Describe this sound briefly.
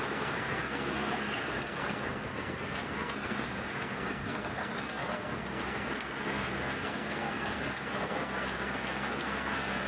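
Tractor-drawn automatic turf harvester at work: the tractor's diesel engine running steadily under the continual rattling and knocking of the harvester's cutting, conveying and stacking mechanism.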